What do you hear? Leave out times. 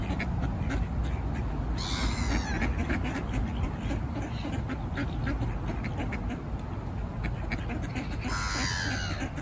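A flock of mallard ducks quacking, many short calls overlapping.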